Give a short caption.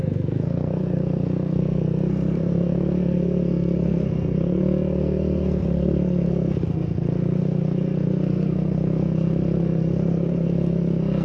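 Off-road vehicle's engine running under throttle across sand dunes, mostly holding a steady pitch.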